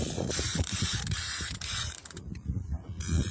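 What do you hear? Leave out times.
Fishing reel being cranked in against a hooked white sturgeon, its gears giving a fast run of clicks, with a bright hiss that comes and goes.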